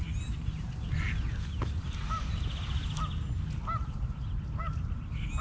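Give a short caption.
Birds calling now and then over a steady low rumble.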